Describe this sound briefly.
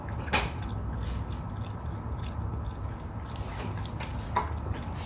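Cats eating wet cat food from bowls, heard close up: steady chewing with many small clicks.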